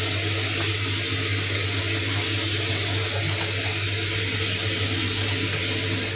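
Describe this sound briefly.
Tap water running steadily into a bathroom washbasin while a small waste bin is washed in it, over a steady low hum.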